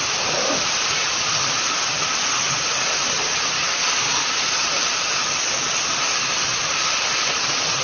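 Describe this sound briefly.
Angle grinder with an abrasive sanding disc running steadily while sanding rust off a metal refrigerator panel.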